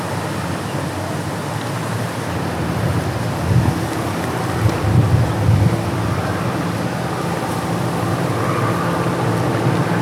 O'Briensbridge, Co. Clare, Ireland - WLD 2015: in the car park, about to start the soundwalk
waiting in a small outdoor car park. On one side, the river Shannon, on the other side houses and a private tennis court. Tractors passing over the nearby bridge in O'Brien's Bridge.
18 July 2015